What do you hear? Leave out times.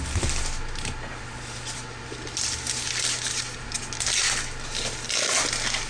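Foil trading-card pack being torn open and crinkled by hand, in short rustling tears.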